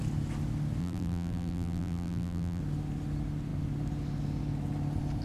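A steady, low engine hum over a low rumble, holding one pitch throughout.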